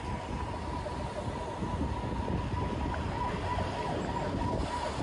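City street traffic rumbling, with a steady high-pitched tone sounding throughout and a few quick wavering pitch glides near the end.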